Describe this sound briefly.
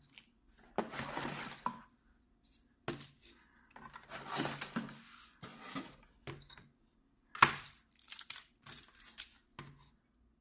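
Packaging rustling and tearing as plastic 120 mm case fans are unpacked and set down, with scattered plastic clicks and clacks.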